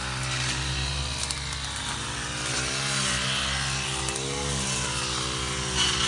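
A small engine running steadily at low speed, its pitch rising and falling slightly.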